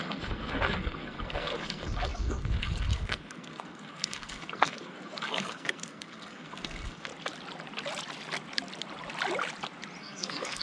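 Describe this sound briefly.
Canoe paddling: the paddle dipping and pulling through the water, with splashes and drips off the blade throughout.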